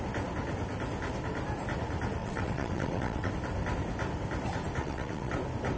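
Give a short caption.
A vehicle engine idling steadily, with a regular ticking running through the low rumble.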